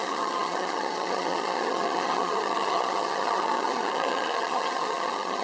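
DJI Phantom 3 Professional quadcopter hovering close by, its four propellers giving a steady whirring drone.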